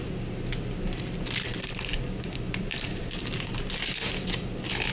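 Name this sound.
foil wrapper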